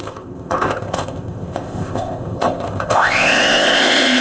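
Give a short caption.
Electric hand mixer beating cookie batter in a glass bowl. It runs in two bursts, each starting with a rising whine as the motor spins up.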